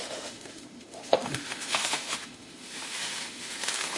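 Off-camera rustling and crinkling of objects being handled and searched through. There is a sharp click a little over a second in and more clatter around two seconds in.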